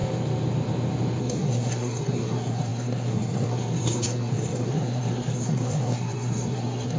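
Crumpled brown paper crinkling in a few faint crackles as it is pressed and shaped by hand, over a steady low hum.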